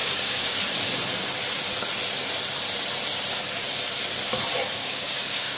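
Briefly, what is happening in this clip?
Water running steadily from a tap.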